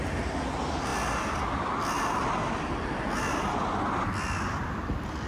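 Crow cawing from the treetops: about four short calls roughly a second apart, over a steady noisy rush.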